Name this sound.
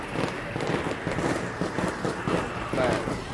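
firecracker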